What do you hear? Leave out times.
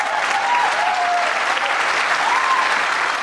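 Audience applauding loudly and steadily, with voices cheering over the clapping.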